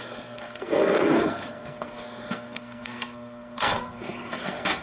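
Handling noises at a metal bandsaw: a rustling scrape about a second in, then two sharp clicks near the end, over a faint steady electrical hum.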